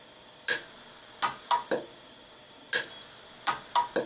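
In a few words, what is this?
pulse arc welder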